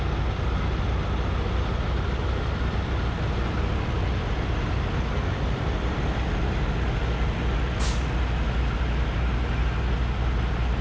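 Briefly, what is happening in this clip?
Semi truck's diesel engine running as the tractor-trailer creeps along at low speed, a steady low rumble.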